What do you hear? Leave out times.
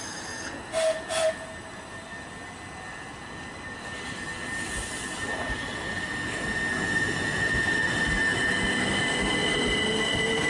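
Southern Class 377 Electrostar electric multiple unit running along the platform.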